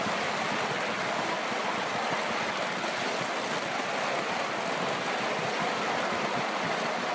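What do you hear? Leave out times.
A live-steam miniature Atlantic-type coal-fired steam locomotive and its riding car running along a ride-on track, heard from just behind the engine. The noise of wheels on rail and the running engine is loud and steady, with no break.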